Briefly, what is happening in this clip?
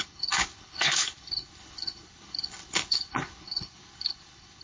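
Shovel scraping and scooping sandy soil to level the floor of a dug pit: a string of separate scrapes with pauses between them, a few louder than the rest.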